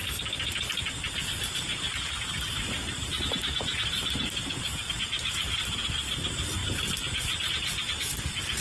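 Insects chirping in rapid, high-pitched pulsed trills that come in bouts of a second or two, overlapping into a steady chorus.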